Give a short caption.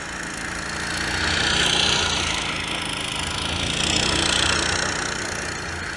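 Go-kart engine running.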